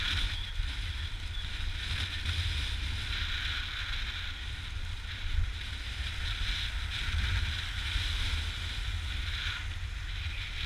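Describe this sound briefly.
Wind rushing over the microphone of a camera on a moving motorcycle, with the motorcycle's engine running as a low rumble underneath; the rush swells and fades as the bike rides along, with a couple of brief louder thumps.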